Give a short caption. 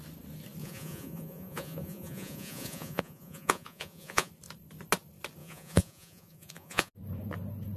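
A small hand hoe chopping into grassy soil: sharp, irregular strikes, several in a row, over quiet ground.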